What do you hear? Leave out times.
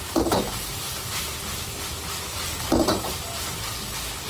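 Egg and rice frying in a wok for Japanese fried rice, a steady sizzle.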